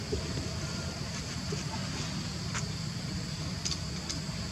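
Steady, high-pitched drone of insects, cricket- or cicada-like, over a low rumble, with a few faint clicks.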